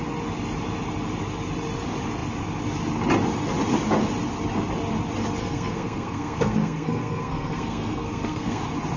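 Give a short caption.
SANY SY140C tracked excavator's diesel engine running steadily, with bouts of splashing water as its bucket and tracks churn the river and a few short louder knocks.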